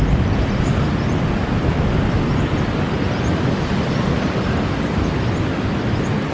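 Ocean surf breaking on the beach, heard as a steady wash of noise, with wind buffeting the microphone and adding a low rumble.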